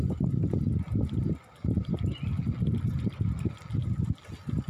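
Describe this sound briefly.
Wind buffeting the microphone of a camera moving with a bicycle, a low irregular rumble that rises and falls in gusts, under a faint steady whine.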